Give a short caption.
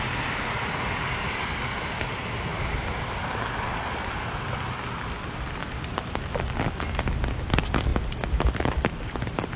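Raindrops hitting an umbrella overhead.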